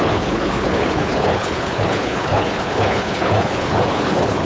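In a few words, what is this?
thunderstorm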